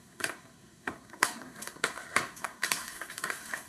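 An envelope and the toy's packaging being handled and pulled at: irregular sharp clicks and crackles, several a second.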